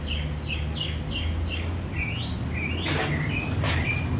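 A songbird calling a string of short, falling chirps, about three a second, then a few rising notes, over a steady low hum. Two brief knocks come near the end.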